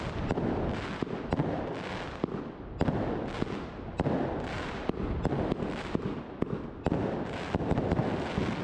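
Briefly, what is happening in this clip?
A firework battery (cake) firing shot after shot in quick succession, each a sharp bang or crackling burst.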